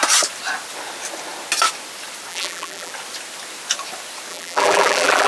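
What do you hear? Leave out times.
A spoon clinking and scraping against a metal plate during a meal.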